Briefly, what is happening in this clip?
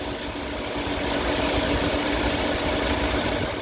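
Ford Bronco engine idling steadily, heard close up in the engine bay by the accessory belt and pulleys. The sound is even.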